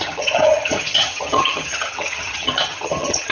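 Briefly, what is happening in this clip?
Chopped aromatics sizzling in hot oil in a metal wok, with a wooden spatula scraping and knocking against the pan as they are stirred.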